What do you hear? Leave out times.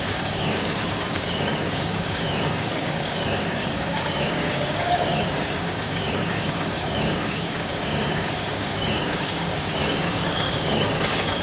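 Sweet packing machine running: a steady mechanical hum with a fast, regular, repeating clatter from its wrapping and sealing cycle as packets move along the conveyor.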